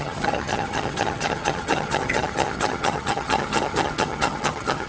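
Japanese chef's knife finely chopping garlic on a wooden chopping board: quick, even taps of the blade on the board, about five a second.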